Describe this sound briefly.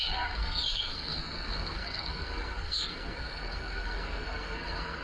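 Go-kart engine running under throttle as heard from on board the kart, with other karts nearby and short high-pitched screeches.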